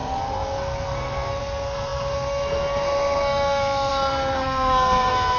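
Whine of the Prizm Hex RC park jet's electric motor and spinning propeller in flight. It is a steady pitched drone that rises slightly about half a second in and dips in pitch near the end.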